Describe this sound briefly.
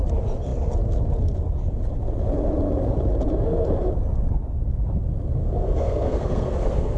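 Axial SCX10 II RC crawler's electric motor and geared drivetrain whining as it crawls over rock.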